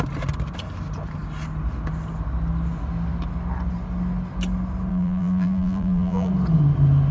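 Car engine idling, a steady low hum that creeps slowly up in pitch and then settles lower and louder about six and a half seconds in. A few light clicks and taps sound over it.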